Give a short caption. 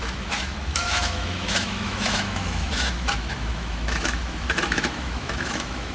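Burning car crackling and popping.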